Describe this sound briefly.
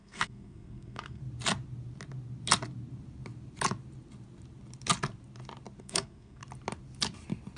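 Hands squeezing and kneading glitter slime.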